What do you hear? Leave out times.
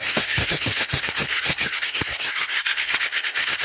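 Sandpaper (80 grit) rubbed by hand over dried wall putty: rapid, continuous back-and-forth scratchy strokes, smoothing the cured texture coat.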